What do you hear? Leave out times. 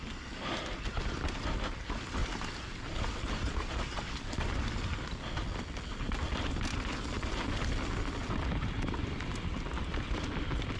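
Mountain bike ridden over a rough dirt trail, heard from a camera on the rider or bike: a continuous rumble full of sharp rattles and knocks from the bike over the ground, with a few brief lulls.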